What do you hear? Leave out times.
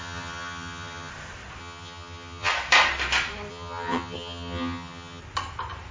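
Chicken strips and broccoli sizzling in oyster-sauce liquid in a frying pan, a steady hiss.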